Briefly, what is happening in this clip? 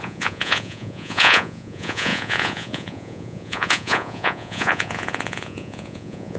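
Paper pages of a comic book being turned by hand, giving short rustles and flaps at irregular intervals.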